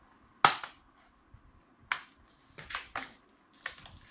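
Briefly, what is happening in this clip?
Plastic bottom cover of an Acer Aspire F 15 laptop being pressed back on by hand, its clips snapping into place in a series of sharp clicks.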